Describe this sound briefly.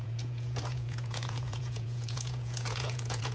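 Clear plastic sleeve crinkling in the hands as sticker sheets are handled, a run of small crackles throughout, over a steady low hum.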